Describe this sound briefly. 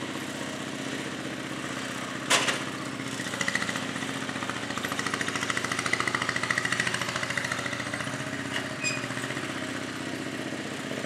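Sears Suburban garden tractor's engine running steadily as it pushes dirt with its front blade, working harder at times.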